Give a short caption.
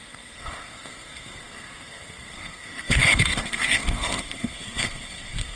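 Low wind rumble on the camera microphone.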